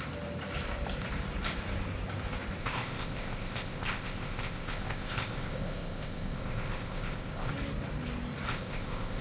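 Steady high-pitched insect trill, with a brief break about seven seconds in, and a few faint clicks.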